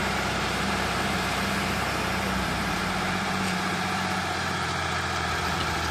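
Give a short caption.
Tractor diesel engine running steadily while the hydraulic jack raises the tipping trolley to dump its load.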